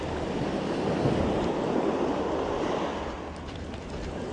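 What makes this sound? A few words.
ocean waves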